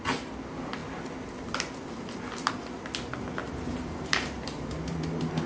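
Whole-wheat flour being measured by the glass: a glass tipped out into a wooden bowl, then flour poured from a plastic bag into the glass, giving soft rustling and scattered light clicks of the bag and glass, denser near the end.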